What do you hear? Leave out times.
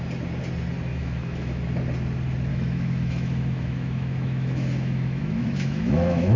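Ferrari engine idling steadily.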